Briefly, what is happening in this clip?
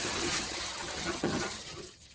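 Bubble wrap crinkling and kraft packing paper rustling as a wrapped laptop is pulled out of a cardboard box and handled. The crinkling comes in uneven stretches.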